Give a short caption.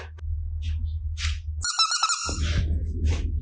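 Small hard-plastic toy suitcases clattering and rattling as a hand handles them.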